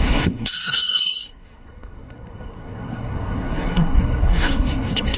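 Ninja Star throwing playing cards clinking together: four or so quick, bright ringing strikes about a second in. Then a rising rustle of handling and movement, and another short clink near the end.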